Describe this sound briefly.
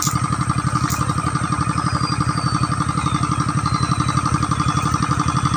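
An engine running steadily with a fast, even pulse, slowly growing louder over the whole stretch, as if drawing nearer.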